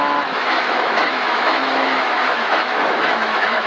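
Ford Escort Mk2 rally car at speed, heard from inside the cabin. A steady, high engine note cuts off about half a second in as the driver lifts. Lower engine notes then step down in pitch under loud road and tyre noise as the car slows for a left-hand corner.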